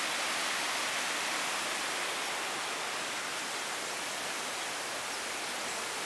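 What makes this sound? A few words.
floodwater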